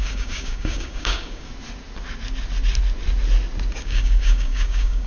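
White crayon strokes scratching and rubbing across drawing paper, faint and repeated, with one sharp tap about a second in.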